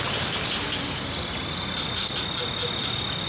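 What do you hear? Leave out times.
Crickets trilling in a steady high tone over an even hiss of rain.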